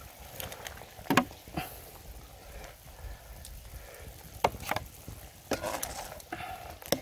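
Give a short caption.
Utensils handling boiled pig intestines in a metal wok of hot broth: irregular clinks and scrapes against the wok over a low, steady simmering hiss.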